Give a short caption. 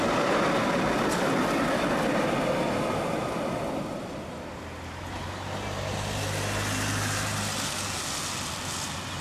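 Electric trams running over street track in a string of short shots: wheel-on-rail rumble.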